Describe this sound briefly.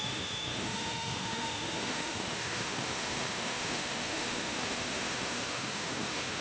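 Handheld rotary tool running at speed.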